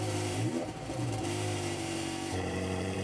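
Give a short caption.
Ferrari F355 Spider's V8 firing up and running loudly at a fast idle just after starting.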